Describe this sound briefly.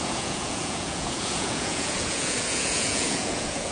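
Rough sea at high tide: waves breaking and washing over a muddy, rocky shore in a steady rush of surf.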